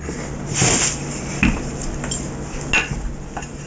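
Soft rustle of a rolled-out pie-dough sheet being lifted and rolled up off a floured tile counter, with two light knocks on the counter beside a glass pie dish, the second and sharper one near three seconds in.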